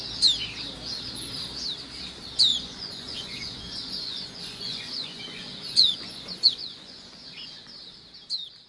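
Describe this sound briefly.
A flock of caged white-eyes (pleci) chirping together in a dense, continuous chatter of short, high, downward-sliding calls.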